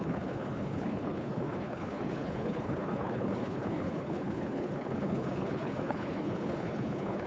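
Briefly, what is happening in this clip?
Steady industrial machinery noise in a factory hall, a dense even rumble and hiss.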